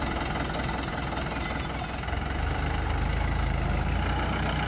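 Farm tractor's diesel engine running at a low chug, getting louder from about halfway through, then settling again near the end.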